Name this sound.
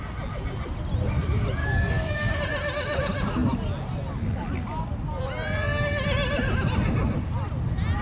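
horse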